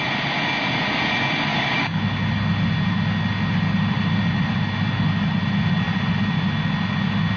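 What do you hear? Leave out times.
Boeing AH-64 Apache helicopter running on the ground: the twin turboshaft engines whine steadily under the noise of the turning rotors.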